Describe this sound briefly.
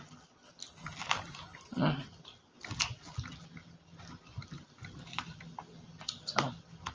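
A person chewing and biting into a mouthful of chicken mango salad, with scattered crisp crunches and clicks.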